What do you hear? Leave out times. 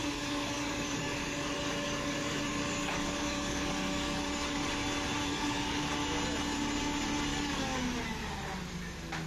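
Electric juice blender running steadily while blending fruit into juice.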